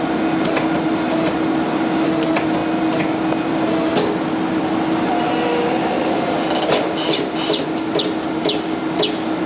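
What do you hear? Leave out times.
Hydraulic briquette press running with a steady hum, with short runs of sharp clicks and knocks now and then.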